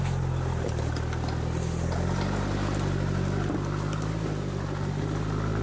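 Toyota Land Cruiser off-roader's engine pulling steadily at low revs under load as the 4x4 crawls up a rutted forest track, the note stepping up slightly a couple of seconds in.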